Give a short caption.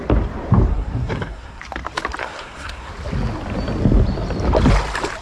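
Kayak paddling.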